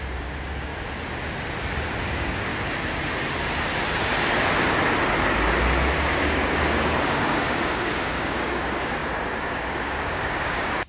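Steady rushing noise of wind buffeting the phone's microphone outdoors in falling snow, with an uneven low rumble; it swells a little midway and cuts off suddenly near the end.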